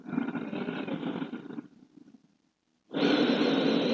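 A woman's slow, deep breathing, faint: a quiet breath for about a second and a half, a pause of just over a second, then a louder, longer breath from about three seconds in.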